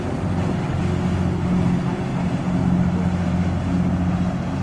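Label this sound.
boat engine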